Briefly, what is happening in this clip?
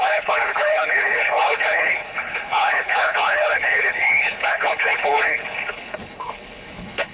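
Speech coming through an amateur two-way radio's speaker.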